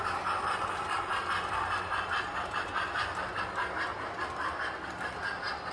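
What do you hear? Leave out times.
Tinplate toy train running on metal track: a continuous rattle of fast, dense wheel clicks over a steady low hum.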